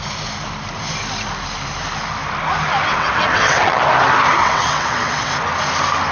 Roma Nte., Ciudad de México, D.F., Mexico - D.F. Street Sweepers
Recorded with a pair of DPA4060s and a Marantz PMD661
April 2016